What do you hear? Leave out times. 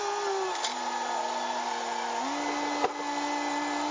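Grapple truck's engine and hydraulic log loader, sped up in a time lapse: a high, motor-like whine that holds, steps and glides up and down in pitch as the loader works.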